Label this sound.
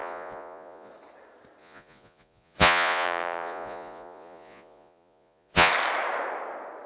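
gunshot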